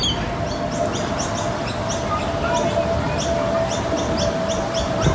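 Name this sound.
bird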